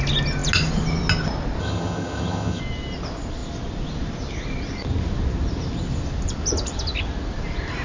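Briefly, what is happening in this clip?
Small birds chirping over a low outdoor hum.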